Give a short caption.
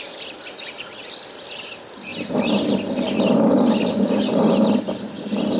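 Small birds twittering outdoors: a steady stream of short high chirps, with a short whistled call now and then.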